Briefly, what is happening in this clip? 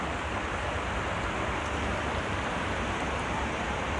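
Heavy rain pouring onto a flooded street, a steady hiss of rain hitting standing water.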